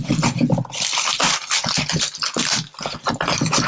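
Plastic bubble wrap being handled and pulled out from among plastic paint pots, crinkling and crackling irregularly.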